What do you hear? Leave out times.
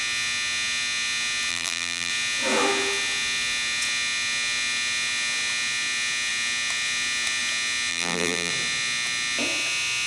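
Steady electrical hum with a high whine, broken by a few light clicks and short rustles as small screws and metal parts are fitted onto a carburetor by hand.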